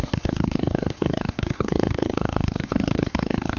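Wooden rammer pounding moulding sand into a wooden casting flask: a fast run of repeated dull thuds, about four or five a second, as the sand is packed for a mould.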